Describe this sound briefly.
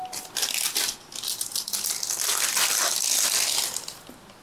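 Thin clear plastic bag crinkling and rustling in irregular spurts as a bike phone mount is unwrapped from it, with a few light clicks of plastic parts.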